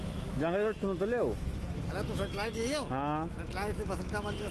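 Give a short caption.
A man talking over the steady low rumble of road traffic, with motorcycles going by.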